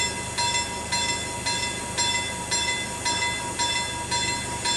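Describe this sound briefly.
Level crossing warning bell ringing continuously in quick, even strokes, over a low steady rumble.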